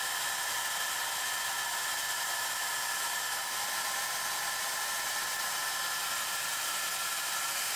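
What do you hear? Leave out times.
SALONIA Smooth Shine hair dryer running: a steady rush of air with a thin motor whine.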